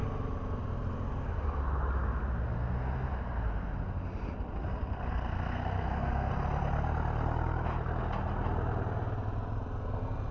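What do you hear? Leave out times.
Honda XRE 300 motorcycle's single-cylinder engine running while riding, with loud, steady wind and road noise on the camera microphone.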